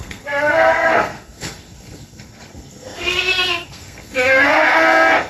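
A goat bleating three times, each call about a second long, with the last the longest and loudest.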